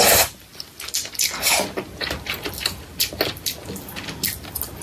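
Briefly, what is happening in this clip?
Close-miked eating sounds: chewing a mouthful of spicy black bean ramen noodles, with many short clicks of wooden chopsticks against a ceramic bowl and a few louder bursts of noise.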